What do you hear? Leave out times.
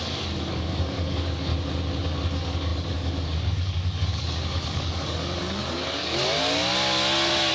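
Chevy S10 Blazer 4x4 with a loud exhaust revving hard as it churns through deep mud.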